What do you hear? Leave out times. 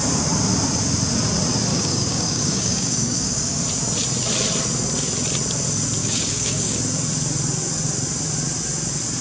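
Steady, high-pitched chorus of insects, with a low steady rumble underneath.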